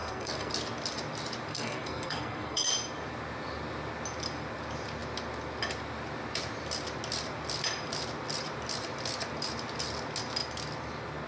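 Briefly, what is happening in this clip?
Hand ratchet clicking in quick runs as a nut on the golf cart drive motor is worked.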